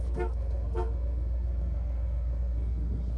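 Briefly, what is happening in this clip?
1991 Chevrolet C10 (C1500) pickup's factory V8 running: idling under the open hood.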